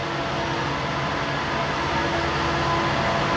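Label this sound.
diesel locomotive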